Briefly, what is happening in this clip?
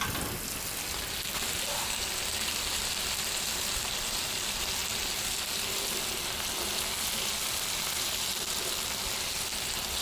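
Boneless chicken thighs sizzling steadily as they sear on a propane Blackstone flat-top griddle.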